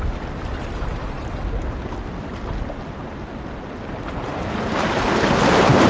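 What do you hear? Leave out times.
Ocean surf: a continuous wash of waves.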